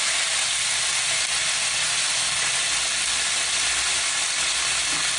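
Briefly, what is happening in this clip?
Chicken pieces frying in hot oil in a pan: a steady sizzle with occasional sharp pops.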